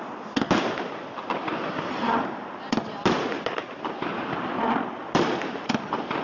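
Pandora fireworks cake firing shot after shot: sharp bangs about every second, some in close pairs, over a continuous hissing crackle from the bursting shells.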